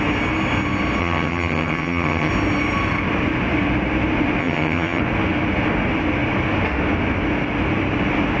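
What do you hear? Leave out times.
Sawmill line machinery running: circular saws, drive motors and conveyors make a loud, steady industrial din with whining tones on top.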